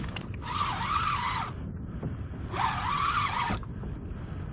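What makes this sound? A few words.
fishing reel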